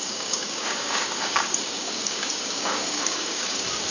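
Breaded stuffed chiles frying in hot oil in a skillet: a steady sizzle with many small scattered pops and crackles.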